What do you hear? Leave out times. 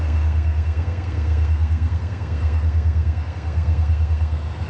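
Diesel locomotive engines of an approaching freight train rumbling low and steady.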